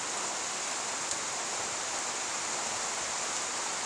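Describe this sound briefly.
Steady rain falling, with a few sharper drip ticks now and then.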